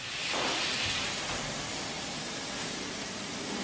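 A steady hiss, swelling sharply about half a second in and then holding even.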